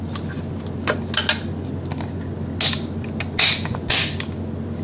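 Irregular sharp clicks and snaps, about nine in all, from a VFC HK416 airsoft electric rifle's trigger and mechanism being worked. The loudest come about three and four seconds in.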